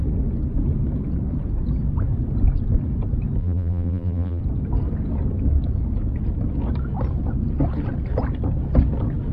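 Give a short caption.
Water lapping and slapping against a kayak's hull as it moves through choppy water, over a steady low rumble, with scattered small splashes and knocks.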